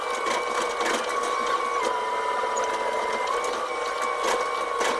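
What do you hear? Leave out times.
Excavator running under load, heard from inside the cab: a steady engine and hydraulic whine that dips in pitch several times as the boom and bucket work, over frequent knocks and rattles.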